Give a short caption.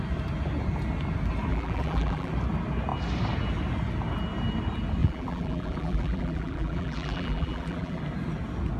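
Steady outdoor city background: a low rumble of traffic.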